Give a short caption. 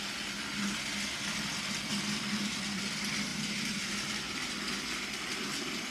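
Plarail TS-23 Ashima battery toy train running laps of plastic track: a steady small-motor whir with the wheels rattling on the rails.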